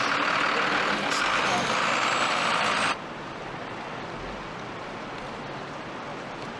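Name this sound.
truck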